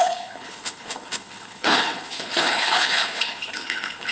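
Bar tools and glassware handled on a steel bar counter while mixing a cocktail: a faint clink at the start, a sharp knock a little under two seconds in, then light clinks and rattling.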